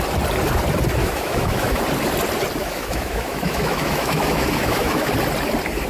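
Wind buffeting the microphone in gusts over the wash of small sea waves against shore rocks, easing briefly near the end.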